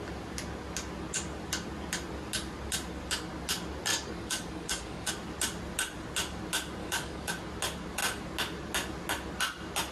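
A small hammer tapping a glued wooden wedge into the slit in the top of a new wooden claw-hammer handle, tightening the head on the handle. Steady, even taps about two and a half a second, soft at first and louder from about a second in.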